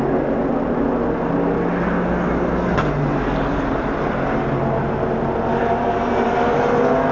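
SUPER GT race car engines working through the Suzuka chicane: several engines running at once, with a single sharp crack about three seconds in. The engine notes rise in pitch near the end as the cars accelerate out of the chicane.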